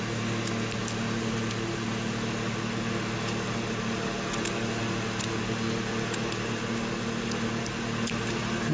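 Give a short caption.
Small detail scissors snipping black felt along a cardboard edge: scattered faint clicks of the blades, about a dozen at uneven intervals, over a steady low hum.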